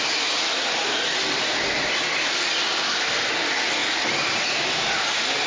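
Radio-controlled cars racing on a dirt track: a loud, steady din of their motors and tyres, with a strong high hiss.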